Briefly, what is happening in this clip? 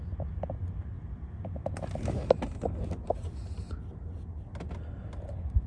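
Small plastic clicks and rattles of a Chevrolet Impala/Caprice turn signal lever being pressed and worked into its socket in the steering column.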